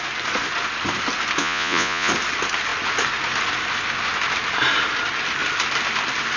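Rain pattering steadily on the tiny house's roof, heard from inside, with a few light taps scattered through it.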